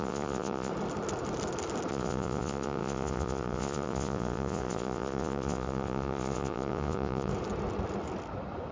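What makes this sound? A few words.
horn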